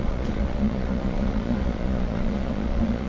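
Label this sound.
bus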